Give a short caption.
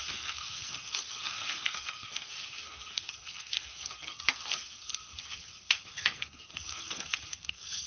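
Footsteps pushing through dense forest undergrowth: leaves rustling and twigs cracking in scattered sharp clicks, over a steady high-pitched insect chorus.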